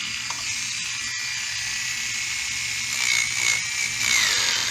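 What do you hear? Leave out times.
Small electric manicure and pedicure file spinning a sapphire disc against the plastic mirror base, grinding off old dried glue.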